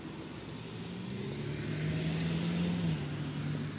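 Car on the street driving past, a steady low engine hum with tyre noise that swells over the first two to three seconds and eases off near the end.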